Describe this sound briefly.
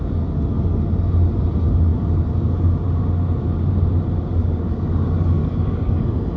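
Steady low road rumble inside a moving car.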